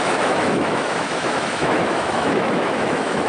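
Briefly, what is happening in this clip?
Sea waves breaking and washing in over shoreline rocks: a steady, unbroken rush of surf.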